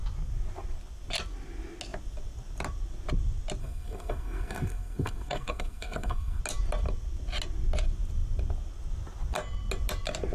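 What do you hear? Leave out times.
Screwdriver and small metal chainsaw parts clicking and clinking irregularly as the chainsaw is taken apart by hand, over a steady low rumble.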